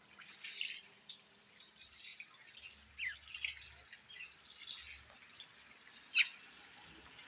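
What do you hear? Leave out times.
Indian ringneck parrot making scattered short, sharp squeaks and clicks.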